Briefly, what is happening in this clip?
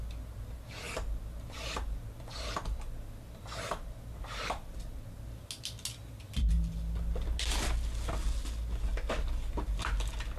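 Plastic shrink wrap being torn and crinkled off trading card boxes while packs are pulled out and handled, with scattered clicks and taps of cardboard, over a low background hum.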